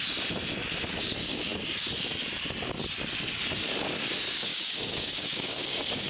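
Steady rushing hiss of a burning red marine hand flare mixed with wind buffeting the microphone. The hiss grows louder about four and a half seconds in.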